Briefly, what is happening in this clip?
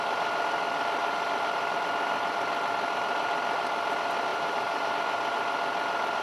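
A small engine running steadily at one even speed, its hum holding a constant pitch throughout.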